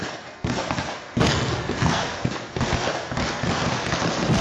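Kerala temple-festival fireworks barrage (poovedi): firecrackers and heavy bangs going off in rapid, overlapping succession, with sudden jumps in loudness and an almost unbroken crackle from about one and a half seconds in.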